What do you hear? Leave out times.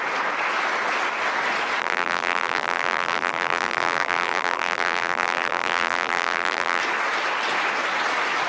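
Concert audience applauding.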